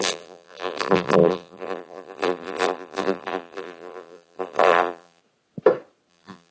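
Hand ratchet clicking rapidly for about half a second as a nut is loosened, then scattered clicks, light knocks and short rattles of tools and loose parts being handled.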